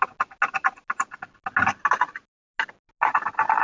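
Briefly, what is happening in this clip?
Screwdriver turning screws down into a blender's plastic motor base: runs of quick, light ticks and clicks, with short pauses between the runs.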